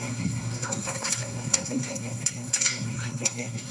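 Cauliflower-stalk fritters sizzling as they shallow-fry in oil in a non-stick pan, with a metal spatula scraping and clicking against the pan as they are turned.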